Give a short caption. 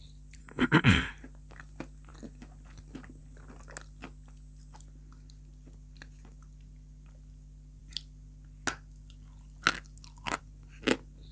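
Close-miked eating of dry white chalk-like lumps.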